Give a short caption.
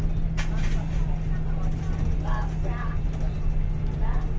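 Steady drone inside a moving bus, engine and road noise with a constant low hum, and faint voices of passengers in the background.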